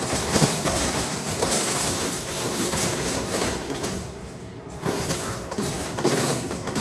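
A line of nested metal shopping carts rattling and clattering as they are pushed along, with a brief lull a little past halfway.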